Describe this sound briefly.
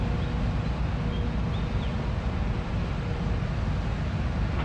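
Tracked excavator's diesel engine running steadily as a low, continuous rumble, with a faint steady tone over it.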